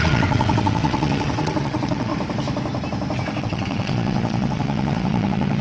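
Small piston air compressor running steadily, its motor and pump making a fast, even chugging.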